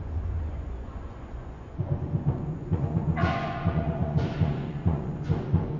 芳苑鄉芳苑村, Changhua County - Next to the temple
Next to the temple, Firecrackers, Traditional temple festivals
Zoom H6 MS
8 March, 13:51